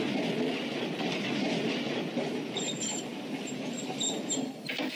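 Tram (streetcar) running along rails, a steady clattering rumble of steel wheels on track. A high wheel squeal sounds on and off from about two and a half to four seconds in.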